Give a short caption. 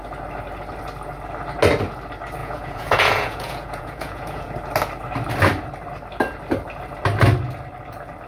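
Scattered clicks and knocks.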